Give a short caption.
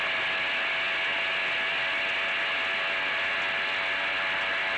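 Zündapp M50 Bergsteiger moped's 50 cc two-stroke single-cylinder engine running steadily at road speed, loud and close, with an even engine note that holds throughout.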